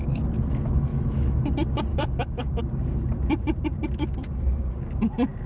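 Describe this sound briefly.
Steady road and engine rumble inside the cabin of a moving car.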